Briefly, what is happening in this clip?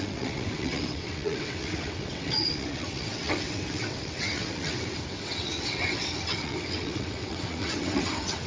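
Loaded-rake BCNAM covered freight wagons rolling past at close range: a steady rumble of steel wheels on rail, with scattered clacks and a few brief high-pitched wheel squeals.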